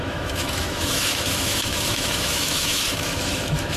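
Thin plastic odour-proof bag rustling and crinkling as it is pulled out and handled, loudest between about one and three seconds in, with a few small clicks.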